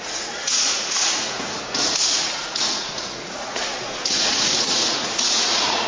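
Rattan swords striking shields and armour in SCA armoured combat: about seven hard, sharp hits over six seconds, some of them with a short trailing ring.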